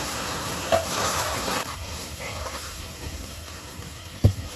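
Caramelized sugar syrup sizzling and bubbling in a pot as freshly added water is stirred in with a wooden spoon, the hiss dying down over the first two seconds. A sharp knock near the end is the loudest sound.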